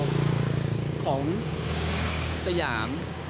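A motor engine running with a steady low drone beneath a man's speech, slightly louder at the start and easing off toward the end.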